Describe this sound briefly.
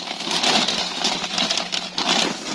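Pink fiberglass insulation batts being shoved and handled up against the floor, a close, irregular rustling and crinkling with small crackles throughout.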